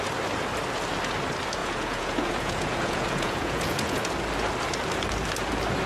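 Steady rain noise with scattered drop-like ticks. A faint low, held tone joins in about two seconds in.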